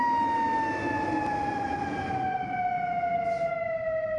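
Fire engine siren wailing: one long tone that slides slowly down in pitch, then turns and starts to rise again at the very end. The truck's low rumble runs underneath.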